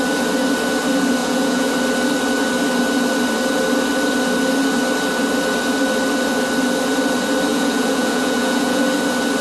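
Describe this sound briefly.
Vacuum cleaner running steadily through a long hose wand, vacuuming dust off a warehouse ceiling; an even motor hum with a steady high whine over it.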